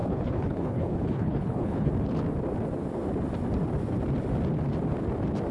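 Strong wind buffeting the microphone: a loud, steady rumble.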